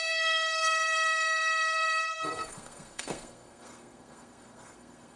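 Canned handheld air horn set off by a motor-driven alarm clock, blasting one loud steady note for about two and a half seconds and then cutting off. A short stretch of rustling with a knock follows.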